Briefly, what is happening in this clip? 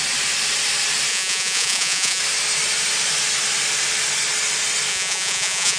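Power drill spinning a spring-cable drain snake from its wire drum, the cable turning down a clogged floor drain.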